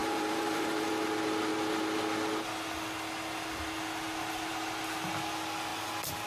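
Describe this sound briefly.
Steady mechanical hum of an appliance running inside a camper van, holding a few fixed tones.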